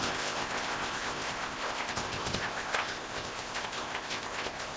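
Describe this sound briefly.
Steady rain falling: an even hiss dotted with many sharp ticks of individual drops striking close by.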